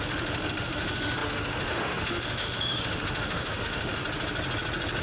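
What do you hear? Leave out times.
Heavy vehicle engine running.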